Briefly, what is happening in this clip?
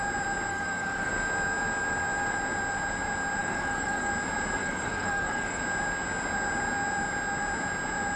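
Multiplex FunCub RC plane's electric motor and propeller running at a steady throttle: a constant high whine with the rush of air past the airframe, heard up close from a camera mounted on the plane.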